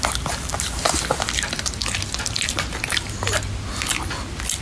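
A Shih Tzu chewing a small hard dog treat: a faint, irregular run of quick crunching clicks.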